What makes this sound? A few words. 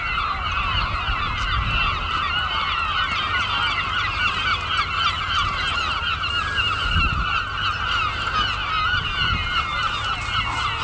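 geese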